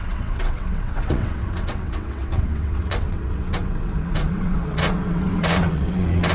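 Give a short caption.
Off-road race vehicle's engine running hard with loud road and wind noise inside the caged cab, its pitch rising and falling.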